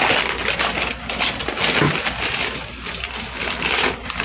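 Plastic courier mailer bag crinkling as it is handled and cut open with scissors, with a sharper snap about one and a half seconds in.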